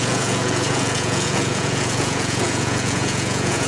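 Small lawn-mower engine of a homemade lawn-tractor go-kart, running steadily under load as the kart is driven.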